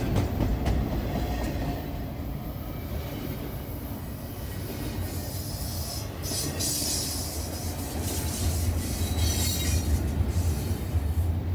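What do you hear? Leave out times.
Double-stack intermodal well cars of a freight train rolling past close by, a steady rumble of wheels on rail. Brief high-pitched wheel squeals rise out of it several times.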